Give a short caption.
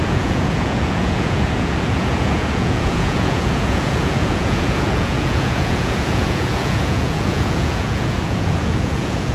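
Steady rush of ocean surf breaking into whitewater, mixed with wind.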